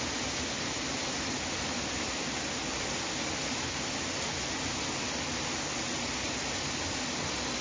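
Steady rush of water from a waterfall on the river, an even hiss with no breaks.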